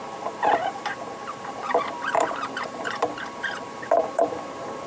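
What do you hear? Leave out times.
Plywood panels being shuffled and set down on a wooden workbench: a few light knocks and taps.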